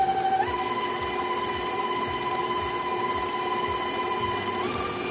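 Electric stand mixer running with its flat beater creaming a thick wet gingerbread dough mix in a steel bowl. Its steady motor whine steps up in pitch about half a second in and again near the end as the speed is raised.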